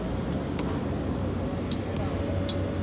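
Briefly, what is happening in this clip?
Hydraulic excavator loading a dump truck, its engine running underneath.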